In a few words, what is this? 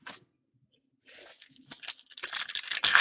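foil card pack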